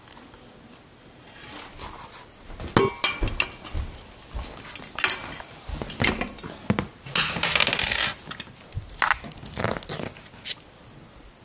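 Metal hardware of a drum throne being handled: scattered clinks and knocks, with a quick run of rattling clicks about halfway through.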